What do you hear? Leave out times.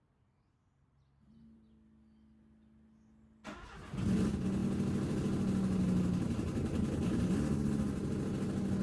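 Freshly rebuilt Mazda 13B peripheral-port rotary engine on its first start.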